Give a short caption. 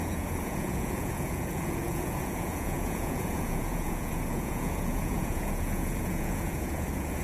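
A boat under way on a river: a steady low engine rumble with water rushing against the hull and wind on the microphone.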